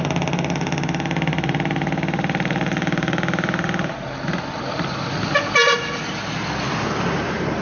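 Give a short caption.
Decorated art truck's diesel engine running as the truck pulls past.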